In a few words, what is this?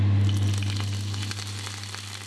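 frying pan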